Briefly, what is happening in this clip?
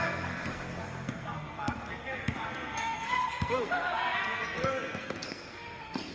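A basketball bouncing on a court during a youth game, amid overlapping children's and spectators' voices and shouts.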